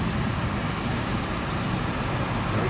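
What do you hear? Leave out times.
Steady road-vehicle noise, a continuous rumble with a low hum that bends slightly in pitch a couple of times, with a few faint clicks.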